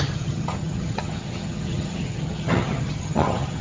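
A few light clicks and taps of a rifle scope being handled and adjusted on an air rifle. The sharpest click comes just after the start, with fainter ones through the rest, over a steady low hum.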